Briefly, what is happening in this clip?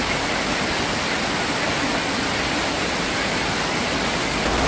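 Stream water pouring over a low concrete weir, a steady even rush.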